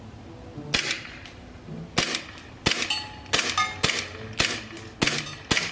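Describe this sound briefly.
Umarex Beretta M9A3 CO2 blowback BB pistol firing.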